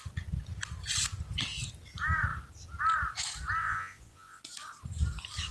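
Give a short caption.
Crows cawing.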